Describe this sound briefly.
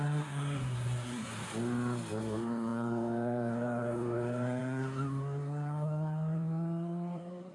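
A racing-prepared Honda Civic hatchback's four-cylinder engine revving hard through a cone slalom. Its pitch climbs on each burst of acceleration and drops back as the driver lifts and brakes, several times over.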